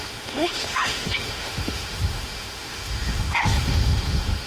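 Dogs barking: three short, sharp barks spread over a few seconds, the loudest near the end.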